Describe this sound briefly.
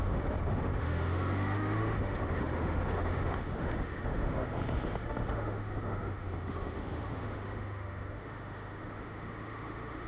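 TVS Raider 125 motorcycle's single-cylinder engine running under way.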